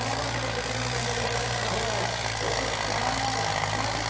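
Diesel tractor engines running with a steady low drone.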